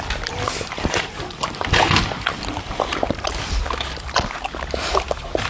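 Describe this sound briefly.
Rottweiler–Australian Shepherd mix puppies lapping and slurping milky food from a shallow stainless steel pan, a steady patter of irregular wet licks and smacks.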